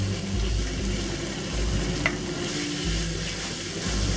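Cod fillet slices sizzling in hot oil with ginger as they go into the stir-fry pan and are stirred with a spatula, a steady hiss with one sharp click about two seconds in. The sizzle grows a little louder about four seconds in.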